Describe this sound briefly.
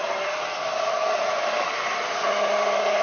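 Model train running on sectional track: the locomotive's small electric motor whines steadily over the rumble of wheels on rail.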